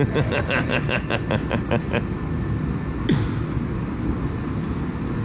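A man laughing: a quick run of about a dozen laughs that fades out over a couple of seconds. About a second later comes one short vocal sound falling in pitch, over a steady low background hum.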